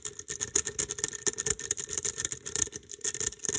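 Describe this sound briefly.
A steel lock pick raking fast in the keyway of a Bricard Zeiss-type cruciform pin-tumbler cylinder, making a rapid run of metallic scratching clicks.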